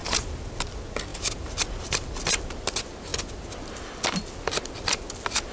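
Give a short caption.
Fixed-blade knife shaving bark off a green wooden stick: a run of short, sharp scraping strokes at an uneven pace.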